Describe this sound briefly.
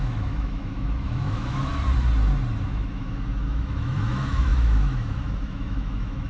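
Porsche 996 flat-six engine idling steadily.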